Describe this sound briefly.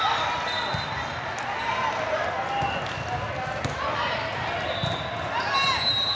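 Indoor volleyball match in a large echoing sports hall: many overlapping voices of players and spectators, with the thuds of the volleyball being hit and bouncing on the court.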